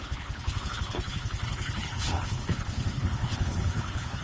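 Honda Vario scooter's single-cylinder engine idling steadily, with a few faint clicks over it.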